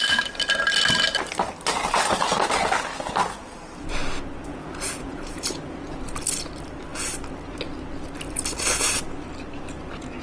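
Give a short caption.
Kitchen clatter: dishes and utensils knocked and set down on a counter.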